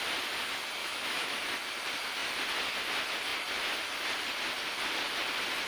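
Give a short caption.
Oxy-acetylene welding torch, fed with acetylene from a carbide generator, hissing steadily as its flame melts aluminium filler into a cracked oil drain bolt hole on a motorcycle crankcase.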